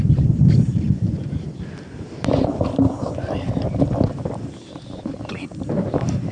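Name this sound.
voices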